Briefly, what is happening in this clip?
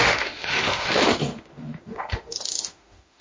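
Thick plastic vacuum packing crinkling and rustling in bursts as it is pulled and handled around a latex mattress topper.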